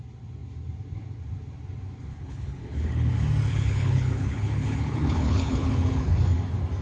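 A motor vehicle's engine rumble, passing on the road outside. It grows louder about three seconds in, then eases a little near the end.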